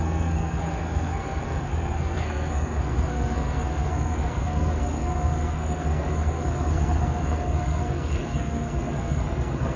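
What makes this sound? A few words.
diesel locomotive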